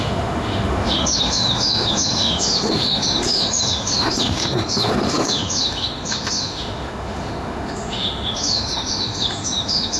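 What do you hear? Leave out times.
Small birds chirping in quick twittering runs that come and go. Over this are knocks and rustles of cardboard and plastic toy parts being handled.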